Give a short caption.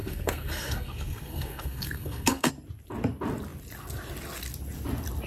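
Close-up wet eating sounds: chewing a mouthful of rice and mutton fat curry with lip smacks and sharp mouth clicks, and the squelch of fingers mixing and scooping curry-soaked rice.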